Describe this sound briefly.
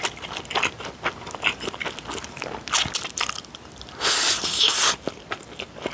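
Close-miked eating: wet chewing with many small crunchy clicks.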